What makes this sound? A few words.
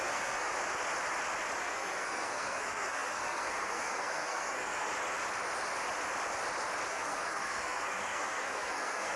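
noise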